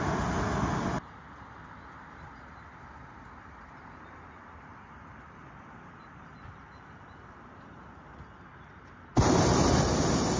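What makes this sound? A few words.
balloon burner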